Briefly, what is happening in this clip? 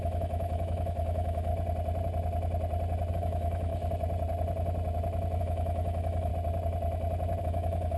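ATV engine idling steadily while the machine stands still.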